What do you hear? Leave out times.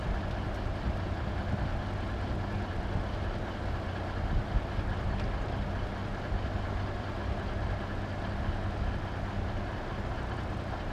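Diesel engines of a Cat log loader and a Kenworth log truck running steadily as the loader sets a big log onto the truck's bunks.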